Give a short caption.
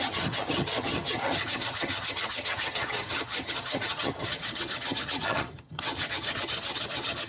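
Sandpaper rubbed by hand over a wooden hand-saw handle in quick back-and-forth strokes, a dry scratchy rasping broken by a few brief pauses.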